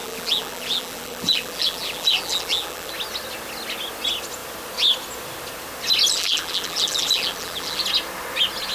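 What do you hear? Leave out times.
Sparrows chirping.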